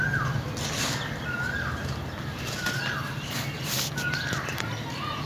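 A bird calling over and over, a short whistled note that drops in pitch about every second and a half, with a low steady hum behind and a few brief rustling noises.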